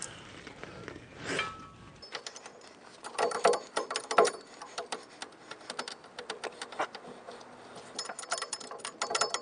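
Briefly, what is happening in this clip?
Irregular metal clicks and clinks from hand tools as the driveshaft's universal joint is bolted back onto the truck's rear axle yoke. It comes in bursts of quicker clicking, like a wrench ratcheting, with short pauses between.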